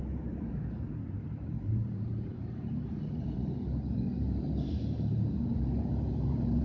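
GE B23-7 diesel locomotives' engines running with a low, steady rumble as the train approaches slowly, growing a little louder toward the end. A brief hiss about four and a half seconds in.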